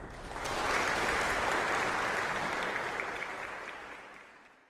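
Audience applauding, swelling to full strength within about a second and then fading away near the end.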